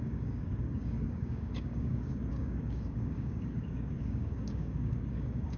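Steady low outdoor noise, with a few faint clicks.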